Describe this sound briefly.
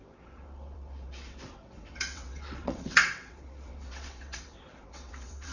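Scattered light clicks and knocks, typical of kitchen utensils and containers being handled, over a low steady hum.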